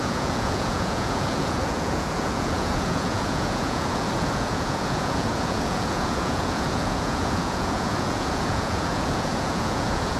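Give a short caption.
Steady rush of flowing creek water, an even hiss that stays constant throughout.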